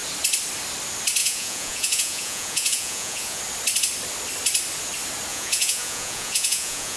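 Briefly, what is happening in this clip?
Insects chirping outdoors.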